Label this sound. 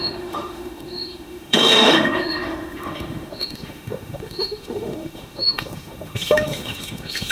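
pouring water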